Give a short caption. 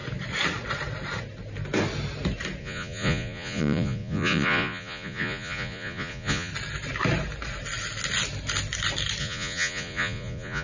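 Cardboard being cut and torn by hand.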